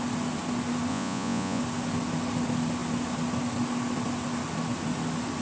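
A steady mechanical hum over a constant hiss, even throughout with no distinct strokes or impacts.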